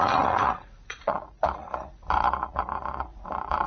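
A steel hand tool clinking and scraping against a steel hydraulic cylinder's head gland. A noisy rush comes first, then a run of short metallic strokes.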